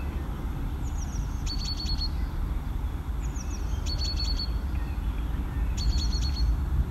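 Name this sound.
bird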